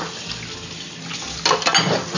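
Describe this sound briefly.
Kitchen tap running into a stainless-steel sink while dishes are washed, with frequent clatters and knocks of metal bowls, a colander and utensils.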